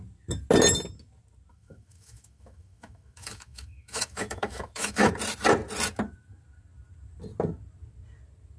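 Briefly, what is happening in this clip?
Rusted sheet metal of a car's body mount being knocked and pried away with a hand tool: irregular knocks and scrapes.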